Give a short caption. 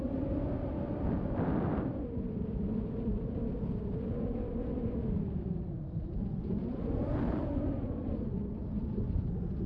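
Heavy wind buffeting on the microphone.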